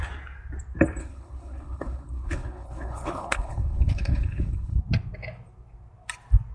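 Gloved hands handling a small plastic bottle and test kit: scattered clicks, light taps and rustling, over a steady low rumble. A single deeper knock comes near the end.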